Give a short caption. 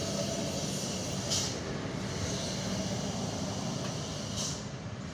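Diesel truck towing a loaded sugarcane trailer runs downhill past the listener.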